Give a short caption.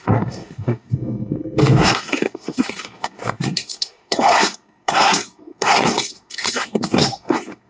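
A cardboard box of Panini Absolute football cards being opened and its plastic-wrapped packs torn open by hand: irregular crackling, tearing and crinkling.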